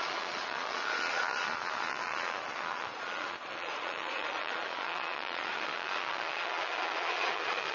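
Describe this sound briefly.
Airbus A310-304's two GE CF6-80C2A2 turbofan engines at taxi power as the airliner taxis past.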